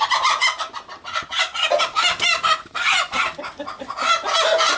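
Chickens squawking noisily in a fast run of repeated calls, disturbed as a hen is grabbed and pulled out of the pen.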